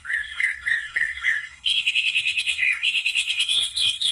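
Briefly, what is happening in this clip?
Several songbirds singing over one another: white-rumped shama, wambi and yellow-vented bulbul. They give fast strings of down-slurred whistles, rattling trills and repeated high notes, with hardly a pause.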